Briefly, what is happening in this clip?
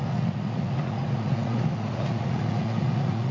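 Steady drone of heavy machinery at work: a forklift's engine and the gas engine that powers a car crusher's hydraulics, both running at a constant pitch.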